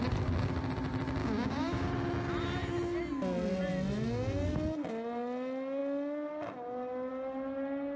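Naturally aspirated Honda drag car launching hard and accelerating down the strip. Its high-revving engine climbs in pitch and drops back at each gear change, several times over.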